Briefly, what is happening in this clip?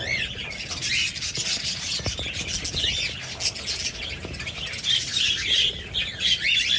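A flock of budgerigars and cockatiels chattering, an unbroken twittering of many short chirps and squawks overlapping one another.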